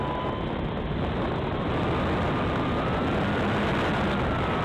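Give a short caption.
Motor of a radio-controlled model heard from a camera mounted on it.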